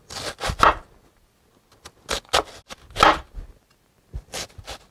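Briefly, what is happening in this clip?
A head of garlic broken apart by hand: dry papery skins crackling and tearing and cloves snapping off, in short irregular bursts with pauses between. A few dull knocks come in among them.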